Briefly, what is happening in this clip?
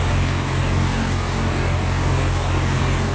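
Piper Pacer's piston engine and propeller idling steadily.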